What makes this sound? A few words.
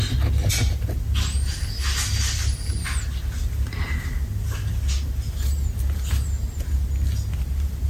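glue bottle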